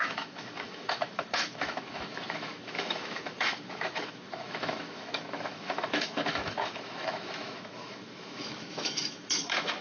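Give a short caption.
Irregular clicks, taps and light rattles of small metal and plastic parts and a screwdriver being handled inside a Kodak Carousel 760H slide projector during disassembly.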